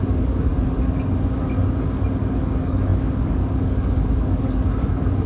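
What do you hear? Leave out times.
Steady low background hum with a constant low tone, unchanging throughout, with faint scattered ticks above it.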